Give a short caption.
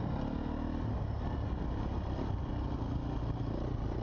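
Motocross dirt bike engine, heard from on the bike itself, revving hard under racing load, its pitch climbing and dropping again and again as the throttle is worked.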